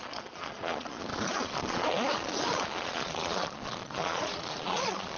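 Tent zipper being run along the seam, joining a long connector extension onto the tent's vestibule, with the nylon tent fabric rustling as it is handled.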